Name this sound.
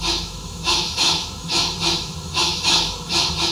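model train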